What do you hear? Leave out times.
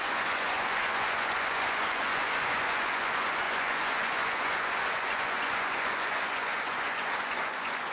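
A large audience applauding: dense, steady clapping that starts at once and keeps up throughout.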